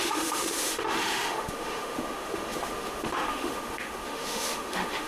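Close-up eating sounds: chewing and wet mouth sounds from hand-eaten millet dhido and chicken curry, with a few sharp light clicks, like fingers or a bowl against a plate, scattered through.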